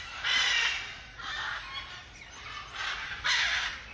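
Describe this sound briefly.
Macaws squawking.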